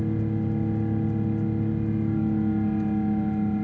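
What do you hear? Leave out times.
Boeing 777 cabin noise on descent: the jet engines and airflow make a loud, steady drone with several steady hum tones.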